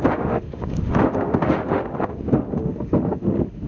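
Wind buffeting the microphone: a loud, gusty rumble that comes and goes in irregular surges.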